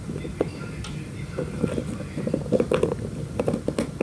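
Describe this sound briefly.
Irregular close crackling and clicking in two flurries.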